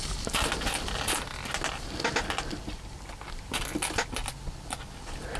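Small model-kit parts and screws being handled on a work table: about a dozen light, scattered clicks and taps.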